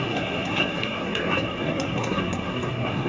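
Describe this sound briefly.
Steady low rumble with a faint hum.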